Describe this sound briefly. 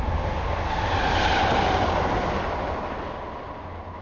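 A vehicle passing in the street.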